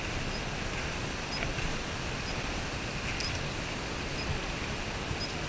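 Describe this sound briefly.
Steady rushing of a fast-flowing alpine river over a gravel bed, with scattered small clicks throughout.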